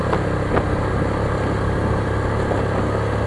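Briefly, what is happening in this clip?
Motorcycle engine running steadily under the rider at cruising speed, a low even hum.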